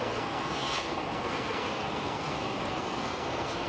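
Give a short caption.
Scania R620's V8 diesel running loud and steady under way, heard from inside the cab.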